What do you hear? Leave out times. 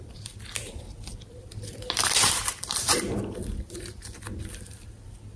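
Glitter slime being squeezed, stretched and pulled apart by hand: irregular sticky crackling and popping.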